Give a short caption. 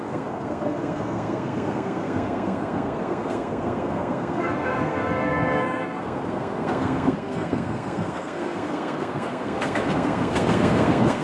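Bombardier R62A subway train (1 train) approaching and running into the station on the elevated steel structure.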